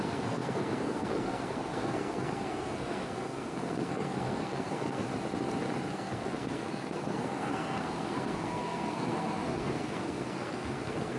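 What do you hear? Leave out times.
Can-Am Ryker three-wheeler cruising along a road: a steady mix of engine and road noise.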